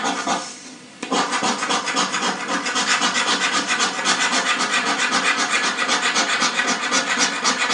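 A coin scratching the coating off a paper scratch card in quick, steady back-and-forth strokes, starting about a second in.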